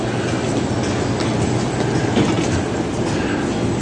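Shopping cart wheels rolling across a tiled store floor: a steady low rumble.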